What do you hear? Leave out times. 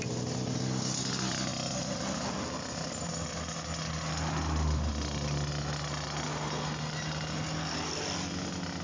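Road traffic passing close by: motorcycles and cars going by one after another, their engine notes rising and falling as each passes.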